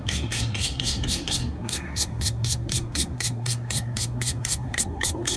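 Small handheld knife sharpener brushed quickly along the edge of a folding knife's blade in short, even scraping strokes, about six or seven a second. The blade is being sharpened with light strokes that match its thick bevel.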